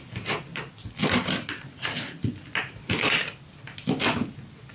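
Chef's knife cutting through fried tofu and knocking on a wooden cutting board: about six or seven irregular cuts.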